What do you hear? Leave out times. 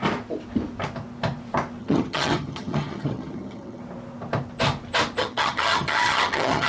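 Quick scraping strokes against wood, coming in clusters with short pauses, over a faint steady hum.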